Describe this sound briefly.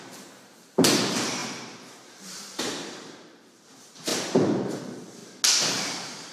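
Heavy punching bag thudding as it is heaved, thrown up and caught against the body.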